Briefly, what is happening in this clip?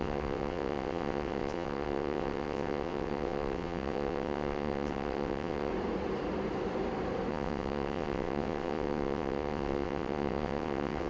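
Steady, even rushing noise with a low hum, unchanging and about as loud as the speech around it; no separate pencil strokes stand out.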